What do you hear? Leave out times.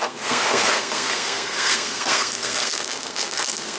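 Unboxing sounds.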